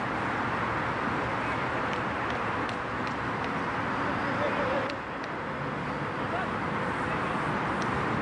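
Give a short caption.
Loud, steady outdoor noise with no clear pitch, the kind of wash that traffic or wind leaves on a field recording.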